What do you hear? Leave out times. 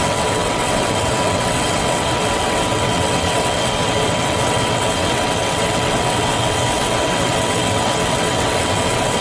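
Aircraft jet turbine running steadily: a constant rushing noise with a steady high whine that does not change in pitch or level.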